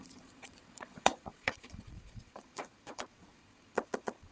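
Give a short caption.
Chef's knife chopping garlic cloves on a plastic cutting board: a series of sharp, irregular knocks of the blade on the board.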